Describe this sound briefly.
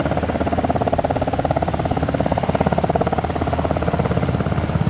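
JASDF UH-60J Black Hawk rescue helicopter hovering.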